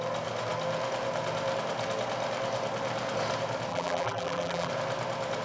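Domestic electric sewing machine stitching a hem, running steadily with a fast, even needle rhythm, then stopping near the end.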